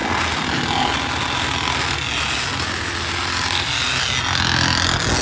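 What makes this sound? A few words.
motorcycle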